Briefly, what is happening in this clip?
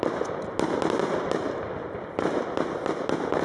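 Fireworks display.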